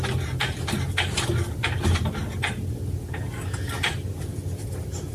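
Hydraulic floor jack being pumped by its handle, giving a series of faint clicks as it lifts a semi truck's suspension walking beam, over a steady low hum.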